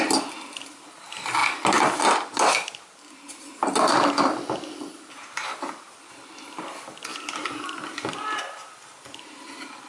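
Plastic parts of a DJI Mavic Pro remote controller being handled and set down on a cutting mat: a few bursts of light clicks and clatter in the first half, then fainter handling noise.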